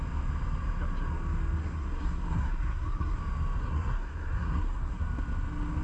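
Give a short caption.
BMW R1150GS Adventure's flat-twin boxer engine running at a steady road pace, its pitch rising and falling a little, under a constant heavy wind rumble on the microphone.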